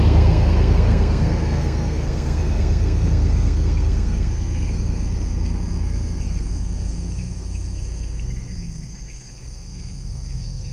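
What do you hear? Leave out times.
Insects chirring steadily, with rapid ticking chirps and scattered short bird calls.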